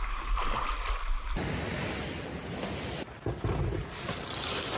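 Steady rushing outdoor noise of wind and water, in short clips cut together, with wind buffeting the microphone in the first.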